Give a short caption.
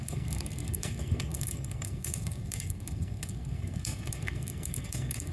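Wood fire burning in a fireplace, crackling with many irregular sharp pops and snaps over a steady low rumble.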